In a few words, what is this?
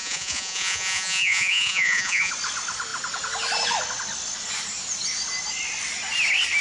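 birds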